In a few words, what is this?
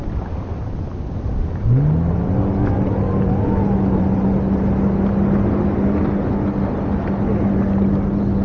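motorboat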